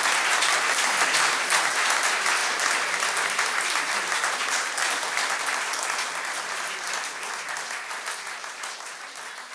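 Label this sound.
applause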